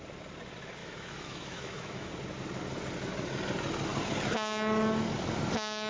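ALCO class 321 diesel-electric locomotive approaching under power, its engine and wheels growing steadily louder. About four and a half seconds in it sounds its horn twice, two steady-pitched blasts just under a second long each, about a second apart.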